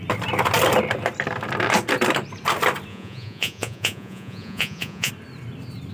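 Clear plastic packaging bag crinkling as a small plastic action figure is pulled out, then a few sharp clicks of the hard plastic figure being handled.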